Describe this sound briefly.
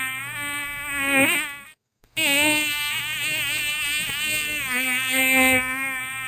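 Mosquito buzzing, a whine that wavers up and down in pitch.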